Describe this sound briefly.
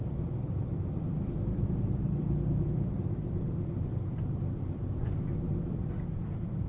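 MAN Lions City A21 NL323 city bus, with its six-cylinder diesel engine idling steadily while the bus stands at a stop. The sound is a low, even hum that changes little.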